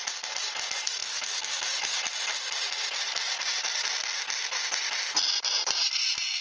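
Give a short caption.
Wire-feed welder arc crackling and sizzling steadily as beads are laid on sheet steel, a dense run of rapid pops over a hiss.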